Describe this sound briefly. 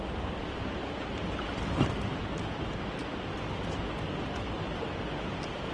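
Steady rush of flowing river water.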